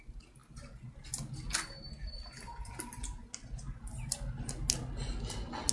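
White slime being pressed and squished by hand in a clear plastic cup, giving scattered sharp clicks and crackles that come thicker from about a second in.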